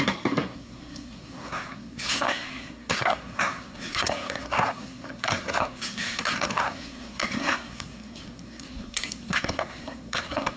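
Chopsticks and a spoon tossing shredded salad in a plastic bowl: irregular clicks and knocks of the utensils against the bowl and each other, over a faint steady hum.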